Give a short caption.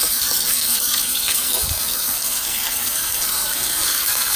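Swai fillets frying in hot oil in a skillet: a steady sizzle. The fish is still partly frozen, and its moisture spitting in the oil makes the hiss.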